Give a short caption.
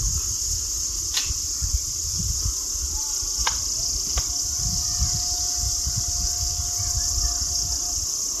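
Steady high-pitched chorus of forest insects, with a low rumble on the microphone and a few faint clicks.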